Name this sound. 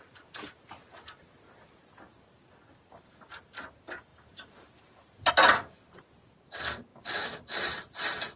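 grinding wheel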